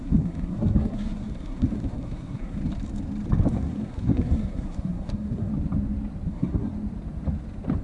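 Wind rumbling and buffeting on the microphone, with a steady low hum under it and scattered light clicks and knocks.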